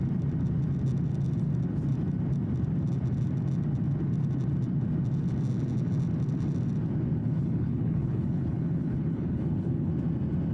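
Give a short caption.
Steady cabin noise of a Boeing 737-800 in the climb after takeoff: the low, even rumble of its CFM56-7B engines and the rush of air over the fuselage, heard from a window seat by the wing.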